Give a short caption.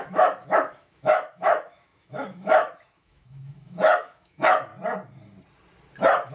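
A small dog barking repeatedly in short, sharp barks, mostly in pairs or quick runs.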